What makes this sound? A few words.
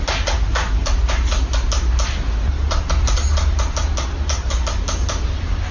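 keyboard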